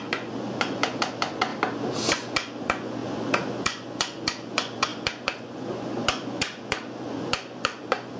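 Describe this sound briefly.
Sharp metal clicks and light taps from hand work on the ignition plate of an antique Briggs & Stratton PB engine.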